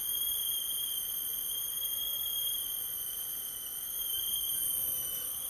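Open-reel videotape recorder squealing as a Sony high-density tape with sticky-shed syndrome drags on the video head drum: the tape's hydrolysed back coating sticks to the drum. A steady high-pitched squeal that sags slightly in pitch and cuts off sharply near the end.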